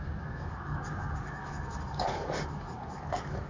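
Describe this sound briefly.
A dog eating dry cat food kibble off the floor.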